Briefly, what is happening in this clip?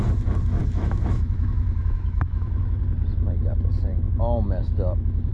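A side-by-side UTV's engine idling steadily, with the small electric diaphragm pump of the bed-mounted sprayer running.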